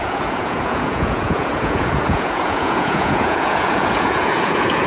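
Shallow river running over stones: a steady rush of flowing water, with occasional low rumbles.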